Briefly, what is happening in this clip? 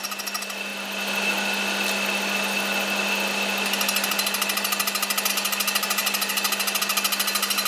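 Milling machine face-milling a steel plate with an insert face mill: a steady motor hum under the rapid, chattering cut of the inserts on the metal.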